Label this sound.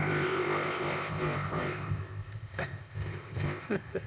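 UTV engine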